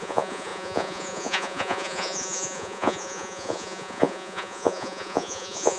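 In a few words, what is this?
footsteps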